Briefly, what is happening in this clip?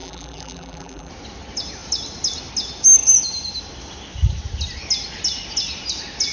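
Wild songbirds singing in woodland.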